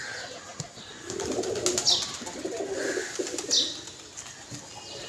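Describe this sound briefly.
A flock of domestic pigeons cooing again and again, with sudden loud wing flaps as birds take off and land.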